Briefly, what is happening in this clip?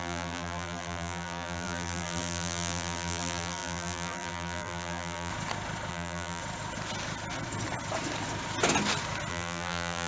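Tractor engine driving an ear-corn picker, running steadily with a thin steady whine.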